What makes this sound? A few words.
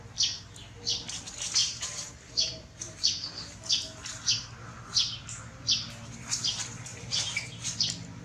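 bird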